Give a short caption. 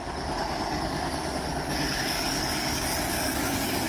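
Indian Railways express passenger train running past at speed.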